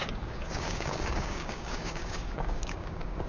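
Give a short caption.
Close-miked eating: bites and chewing of a chocolate-shelled cream dessert.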